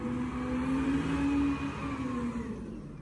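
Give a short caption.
Mack LR garbage truck's engine revving as the truck pulls ahead.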